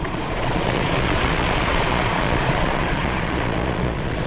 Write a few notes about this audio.
Situated right by the waters edge by rocky tide defences as the tide comes in. Lom Mikrousi microphones, Sound Devices Mix Pre 6ii recorder.